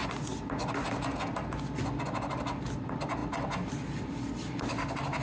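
A round scratcher coin scraping the coating off a scratch-off lottery ticket in quick, repeated strokes, with a few sharper clicks.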